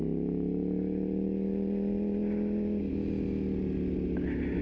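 Motorcycle engine running at a steady road speed while riding. Its note eases slightly lower and shifts a little about three seconds in.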